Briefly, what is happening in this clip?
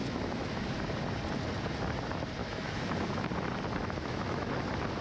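Snowmobile travelling over snow at speed, a steady loud rush of wind buffeting the microphone with the machine's engine running underneath.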